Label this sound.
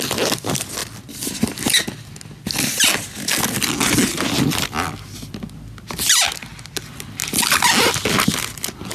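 plastic wrap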